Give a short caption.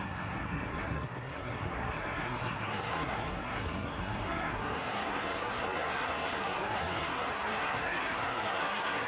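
Freight train passing, a steady loud rumble of rolling equipment.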